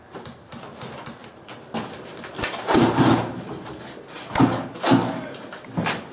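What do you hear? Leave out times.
Footsteps scuffing and gear rustling as players move through a room.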